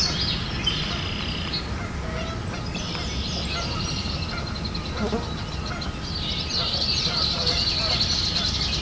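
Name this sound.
bird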